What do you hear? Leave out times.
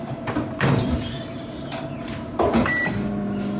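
Microwave oven being loaded and started: clicks and knocks as the door is opened and shut and a plate is set on the glass turntable, with a few short keypad beeps.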